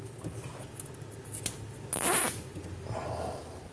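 A zip tie being pulled tight gives one brief ratcheting zip about two seconds in.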